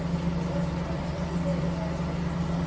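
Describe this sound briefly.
The car ferry's MWM diesel engine running steadily, a low drone heard inside the wheelhouse.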